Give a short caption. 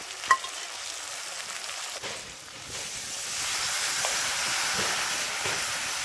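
Fish frying in spice paste in an aluminium karahi, sizzling steadily, with a steel ladle clinking against the pan.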